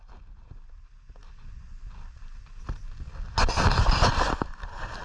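Wind buffeting a camera microphone: a steady low rumble, with a loud rushing surge from about three and a half to four and a half seconds in.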